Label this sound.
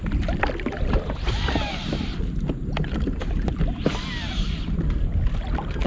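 boat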